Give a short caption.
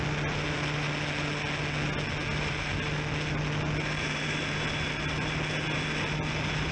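RC plane's motor and propeller running steadily in flight, a constant low hum under a rush of wind noise on the onboard microphone.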